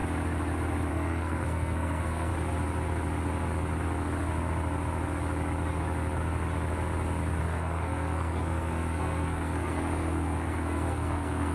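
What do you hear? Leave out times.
Passenger boat's engine running with a steady low drone, mixed with the rush of the churning wake water alongside the hull.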